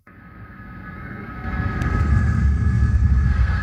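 A steady low rumble with a sustained hum of higher tones above it, swelling in over the first two seconds and then holding level.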